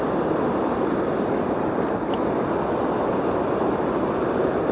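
Spinning reel's drag buzzing steadily as a heavy, hooked fish strips light 4 lb line off the spool against the current. The buzz comes on suddenly and holds at an even level.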